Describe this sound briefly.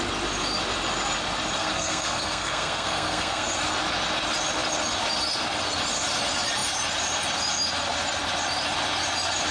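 Shantui SD16 crawler bulldozer working, its diesel engine running under load while the steel tracks clank and squeal as it pushes soil and rocks.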